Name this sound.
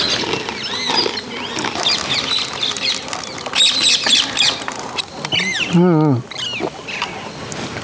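birds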